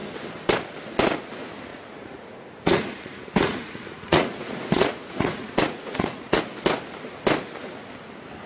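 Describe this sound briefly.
Paramount Fireworks 'Magneto' 36-shot firework cake going off.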